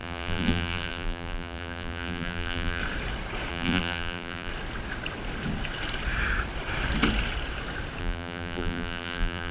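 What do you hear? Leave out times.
Crew sculling a rowing boat at a steady, relaxed stroke rate.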